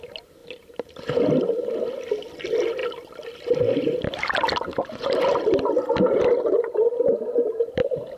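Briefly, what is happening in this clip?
Sea water heard from underwater: muffled sloshing and gurgling air bubbles around the submerged camera, with many scattered clicks and knocks.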